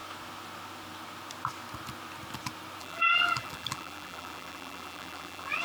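Two faint animal calls, a short arched cry about three seconds in and a shorter rising one near the end, with a few soft clicks.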